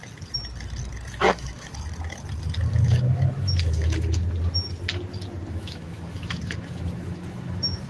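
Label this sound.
vehicle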